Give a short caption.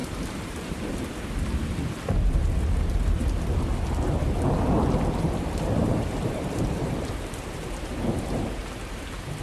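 Heavy rain with thunder rumbling throughout.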